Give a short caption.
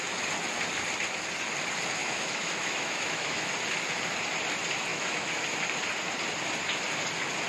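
Heavy rain falling steadily, splashing on paved ground and leaves.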